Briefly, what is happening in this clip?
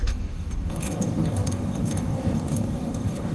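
Light metallic clinks and jangles of bolts and a small hand tool against the metal side plate and rail of a 3D-printer bed frame as its bolts are snugged up.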